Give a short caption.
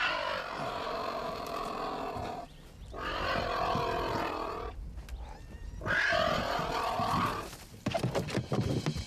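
Cheetah cub growling and hissing defensively while being caught by the tail.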